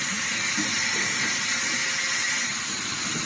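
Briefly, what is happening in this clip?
Yuanhan YH-68210C pneumatic cable stripping and crimping machine at work: a loud, steady hiss of compressed air.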